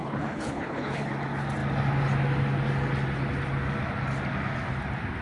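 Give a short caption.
A motor vehicle's engine idling.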